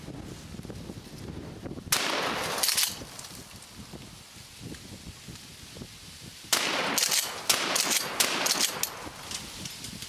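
Remington 870 pump-action 12-gauge shotgun firing birdshot: two loud shots about four and a half seconds apart, the second followed by a quick run of sharp clacks.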